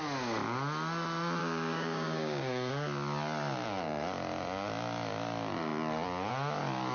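A chainsaw running loudly and being revved up and down, its pitch dipping and climbing back again several times.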